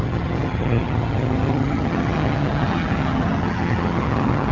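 Road traffic on a highway: a vehicle's engine drone and tyre noise growing steadily louder as it passes.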